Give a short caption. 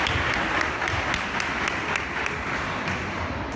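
Audience applause dying away.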